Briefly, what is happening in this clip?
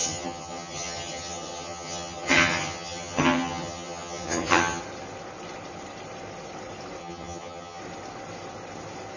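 Kitchenware knocking and clinking.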